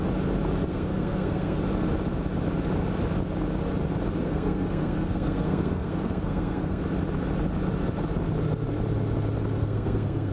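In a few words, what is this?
vehicle engine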